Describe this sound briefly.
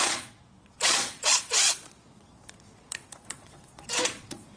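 Hand ratchet wrench clicking in quick back-and-forth strokes, loosening the mounting bolts of a Kubota V1702 diesel's fuel injection pump.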